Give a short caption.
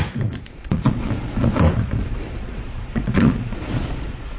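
Hand pop-rivet tool squeezed through a kayak's plastic hull: four sharp snaps as rivets set, with smaller clicks of the tool and handling noise between.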